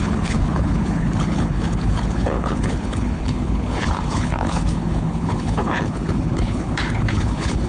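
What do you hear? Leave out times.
Crochet hook and jumbo cord being worked through the holes of a leather bag base: irregular small clicks and rubbing of cord as stitches are pulled through, over a faint steady low hum.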